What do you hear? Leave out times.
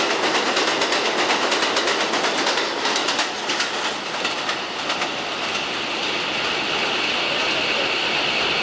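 New York City R160A-1 subway trains running along an elevated steel structure, the wheels clicking over rail joints.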